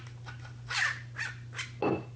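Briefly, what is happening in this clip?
Metal lightsaber hilt being handled as its pommel is taken off.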